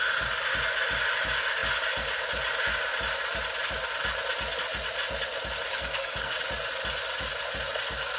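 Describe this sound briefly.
Philips LatteGo 5400-series espresso machine frothing milk through its LatteGo carafe. The pump beats in a rapid, even pulse under a steady hiss of steam and air through the milk, starting abruptly.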